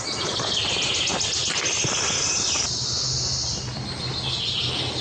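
Insect chirring in the forest: a high, rapid trill that runs for about three and a half seconds, stops, and starts again near the end. A few light footstep crunches on the path in the first two seconds.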